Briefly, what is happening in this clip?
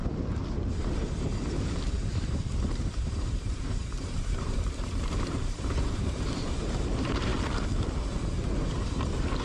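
Wind buffeting a GoPro action camera's microphone while mountain biking, over a steady rumble of tyres on a rough track, with scattered knocks and rattles from the bike.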